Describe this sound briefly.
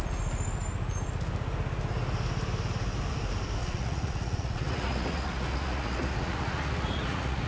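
Steady road and engine rumble heard from inside a moving vehicle.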